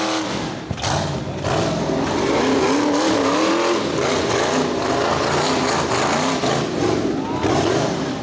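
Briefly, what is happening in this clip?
Rock bouncer buggy's engine revving hard again and again as it claws up a rocky hill.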